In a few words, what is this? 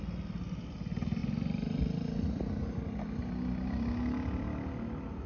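vehicle engine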